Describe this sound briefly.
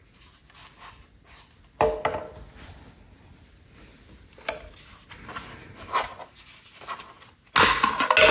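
Handling sounds from a small plastic CO2 monitor while AA batteries are fitted into its battery compartment: a string of sharp plastic clicks, with batteries rattling and scraping into place. The clicks and scrapes come in several bursts.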